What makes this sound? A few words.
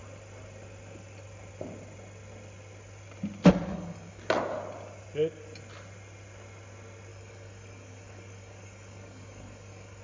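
cricket bat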